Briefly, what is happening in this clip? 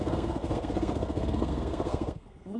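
Honda XR190 dirt bike's single-cylinder engine running and revving with a rapid, even firing pulse.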